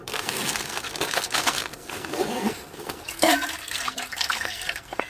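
Liquid poured in a stream into a stainless steel container, then a sharp metallic clink with a brief ring about three seconds in, followed by small handling clicks.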